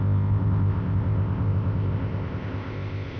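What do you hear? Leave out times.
Diesel semi-trailer truck heading down a hill: a steady low engine drone with tyre and road noise, growing louder as it approaches and passes.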